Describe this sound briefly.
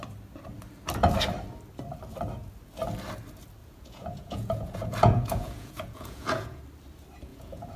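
A spoon scraping dried cream off the sides of a steel pot and stirring it into thickened milk: irregular scrapes with light knocks against the metal, a few strokes louder than the rest.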